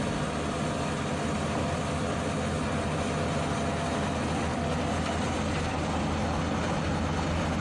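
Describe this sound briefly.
Diesel engine of heavy construction equipment running steadily and slowly growing louder.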